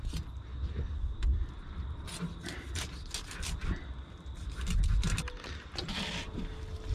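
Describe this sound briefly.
Knife work and handling of a skipjack tuna on a wooden cutting board: short scrapes and clicks of the blade and gloved hands on fish and board.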